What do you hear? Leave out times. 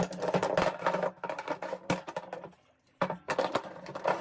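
Steel chain links clinking and jangling against each other and the wooden bench as the chain is handled and wiped down with a rag.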